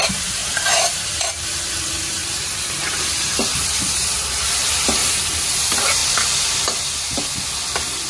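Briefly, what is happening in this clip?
Fish and onion masala frying with a sizzle in a nonstick kadhai, while a steel spatula stirs and scrapes against the pan.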